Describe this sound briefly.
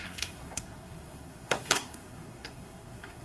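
Scattered light clicks and taps of a bolt and chain guard being handled against the engine cover while the bolt hole is lined up, a dozen or so small knocks at uneven intervals.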